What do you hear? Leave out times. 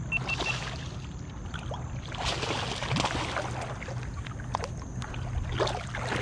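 A hooked snook thrashing and splashing at the surface close to the kayak, in several bursts.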